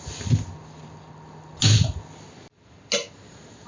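Two sharp clicks, a louder one a little under two seconds in and a fainter one about a second later, as the primary DC power supply is switched off and the small relay switches the LED load over to the backup battery. A faint steady hum fades out after the first click.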